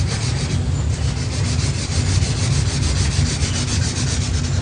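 Felt-tip marker scribbling on paper, colouring in a green treetop with quick back-and-forth strokes, several a second. Faint, starting about a second in and stopping near the end.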